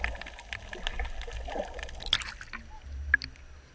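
Seawater sloshing and bubbling around an action camera held underwater, with a sharp splash a little over two seconds in as the camera breaks the surface.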